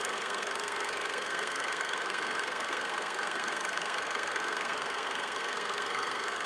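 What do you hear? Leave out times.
8mm film projector running.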